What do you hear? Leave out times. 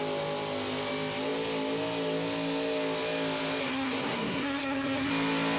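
Chevrolet Silverado super stock pulling truck's engine held flat out at high revs, loud and steady in pitch, under full load while dragging a weight-transfer sled.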